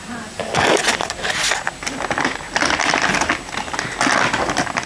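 Irregular crinkling and rustling close to the microphone, something crinkly being handled, loudest about a second in.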